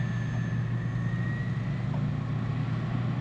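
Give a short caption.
Diesel engines of a Caterpillar 631G wheel tractor-scraper and a bulldozer working.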